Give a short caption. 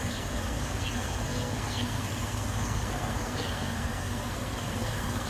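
Outdoor insect ambience: a steady, evenly pulsing high trill of insects.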